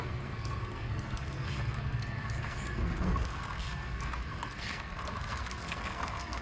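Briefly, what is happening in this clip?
Plastic toy trucks rattling and clattering as they are towed in a string-linked line over a concrete floor, with many small irregular clicks over a steady low hum.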